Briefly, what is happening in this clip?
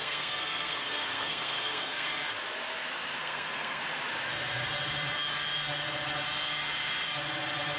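A power saw running and cutting steel, a loud steady grinding noise with a few held tones.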